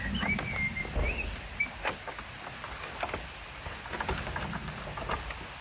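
A quiet outdoor scene. A single thin, wavering bird call comes in the first couple of seconds, and scattered light knocks and clicks come as the wooden field gate is handled.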